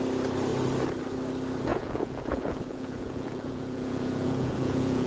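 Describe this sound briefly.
Motorboat engine running steadily at cruising speed, under wind on the microphone and the rush of water along the hull.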